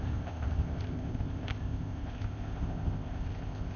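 A boat engine idling: a steady low rumble, with a short sharp clink about one and a half seconds in.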